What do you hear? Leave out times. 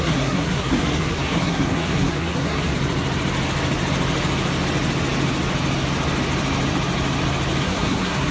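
Helicopter engine and rotor noise heard from inside the cabin.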